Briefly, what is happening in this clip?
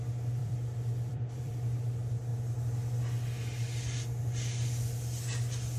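Gravity-feed Iwata airbrush spraying in three long passes of fine hiss over a steady low motor drone.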